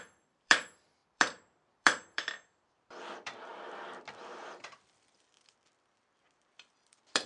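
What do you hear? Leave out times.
Hand hammer striking red-hot steel on a small block anvil, with a bright metallic ring on each blow.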